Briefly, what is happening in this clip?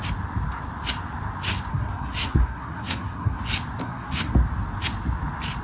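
Knife blade slicing through a lump of kinetic sand.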